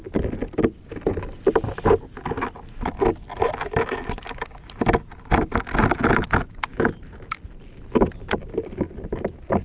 Fraissinet-de-Lozère, France - Granite stones
The Lozere mounts. This desertic area is made of granite stones. It's completely different from surroundings. Here, I'm playing with the stones, in aim to show what is different with it. As I want to show it screechs a lot, I hardly scrub stones.
Mas-d'Orcières, France